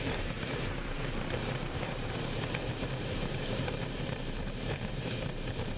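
F4 racing powerboat's outboard engine running steadily at speed, heard from an onboard camera on the deck, with wind buffeting the microphone.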